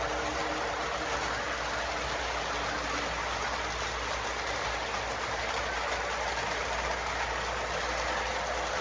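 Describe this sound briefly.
Electric model train running on the layout's track: a steady rolling rumble of wheels and motor.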